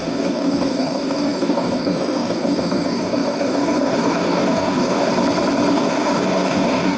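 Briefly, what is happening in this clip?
Miniature vertical steam engine running steadily in live steam and belt-driving a small dynamo.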